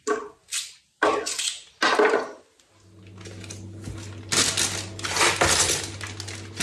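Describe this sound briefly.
Runner beans being cut with a knife and the pieces dropping into a plastic bowl: irregular sharp clicks and knocks.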